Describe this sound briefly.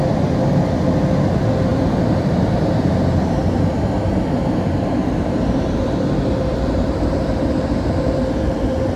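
The onboard dryer blowers of a WashWorld RAZOR touch-free car wash running, heard from inside the car.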